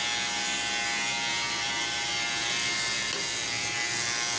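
Electric hair clippers running with a steady buzz, with one brief click about three seconds in.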